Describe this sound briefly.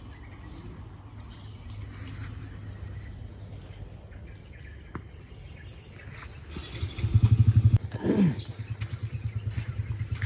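A small engine running with a rapid, even pulse.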